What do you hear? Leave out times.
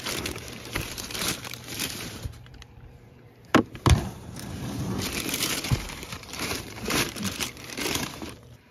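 Rummaging through plastic bags and gear: crinkling plastic with scattered knocks and clatters.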